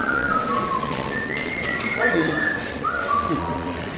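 A person whistling a string of short notes, several of them sliding up at the start and then held briefly.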